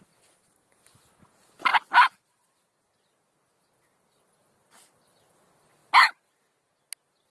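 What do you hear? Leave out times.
Small poodle barking: short sharp barks, some in quick pairs.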